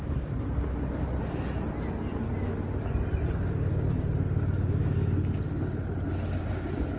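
Above-ground pool's recirculation pump running with a steady low hum, a little louder in the middle, while its return jet churns the water.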